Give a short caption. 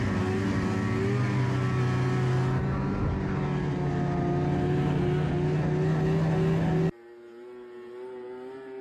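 Snowmobile engine running hard with the rider aboard, loud, its pitch wavering and stepping up and down.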